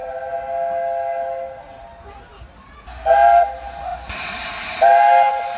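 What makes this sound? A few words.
train horn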